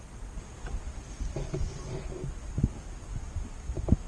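Low rumble with soft, dull thumps and knocks from handling aboard a kayak, the loudest a little under three seconds in.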